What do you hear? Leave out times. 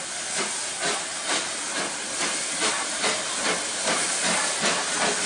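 Isle of Man Railway Beyer Peacock steam tank locomotive standing with steam hissing.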